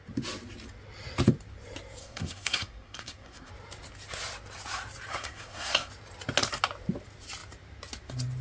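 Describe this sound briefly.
Playing cards and their packaging being handled: a scatter of faint, irregular clicks and snaps with light rustling between them.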